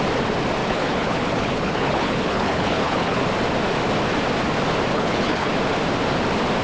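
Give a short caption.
River rapids rushing steadily: a loud, unbroken wash of whitewater.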